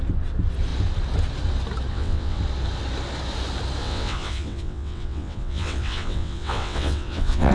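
Hobie Pro Angler 14 kayak being pushed off the sand into shallow water, its hull sliding and water sloshing, with wind rumbling on the microphone. A few light knocks near the end as the angler climbs aboard.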